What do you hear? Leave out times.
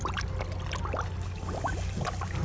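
A crowd of carp gulping and slurping at the water surface with gaping mouths: a dense, irregular run of wet smacks, sucks and small splashes, over a steady low rumble.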